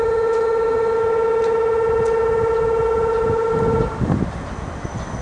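Diesel railcar's horn sounding one long steady blast of about four seconds, followed by the low rumble of the railcar rolling in to the platform.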